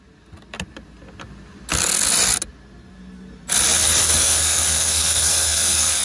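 Cordless power tool spinning a socket on an extension bar to undo a 10 mm bolt: a short burst about one and a half seconds in, then a longer run of nearly three seconds that stops suddenly. A few light clicks come before it.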